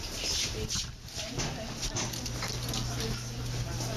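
Elevator car riding with a steady low hum, with knocks and rustling from the camera being handled and brief faint voices.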